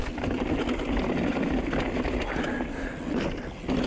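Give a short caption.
Hardtail mountain bike descending a dirt trail: tyres rolling over the ground with a steady rush of wind on the microphone, and scattered knocks and rattles from the bike over bumps.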